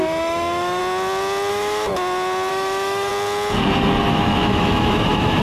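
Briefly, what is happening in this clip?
High-revving engine accelerating hard, its pitch climbing steadily.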